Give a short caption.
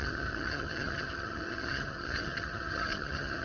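Tohatsu outboard motor running steadily at speed.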